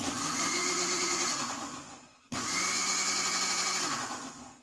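Kitchen mixer grinder run in two pulses of about two seconds each, its motor starting sharply and winding down at the end of each, churning milk cream with chilled water to bring out butter.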